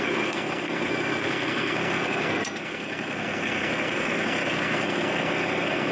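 Kubota RTV900's three-cylinder diesel engine idling steadily, loud. Two sharp clicks come through, one about half a second in and one a little before three seconds in.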